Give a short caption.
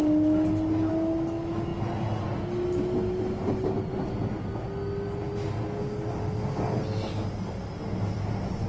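JR West 321 series electric train accelerating from a stop, heard from inside the carriage: the traction motors' whines rise steadily in pitch, several one after another, over a steady low running rumble.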